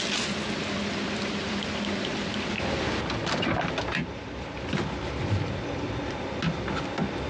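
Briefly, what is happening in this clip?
Scattered knocks, clicks and clatter of gear being handled inside the camper van.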